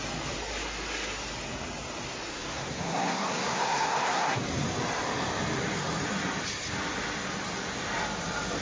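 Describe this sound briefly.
High-pressure washer spraying mud off a truck's underside and drum brakes.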